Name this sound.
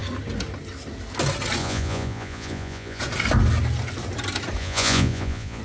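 shovel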